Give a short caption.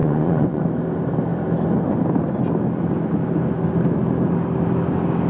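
Motorcycle engine running at a steady cruising speed, with wind buffeting the microphone on the moving bike.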